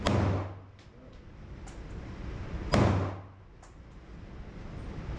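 Three gunshots at a slow, even pace, about two and a half seconds apart, each ringing off briefly in the enclosed range. Fainter sharp cracks fall between them.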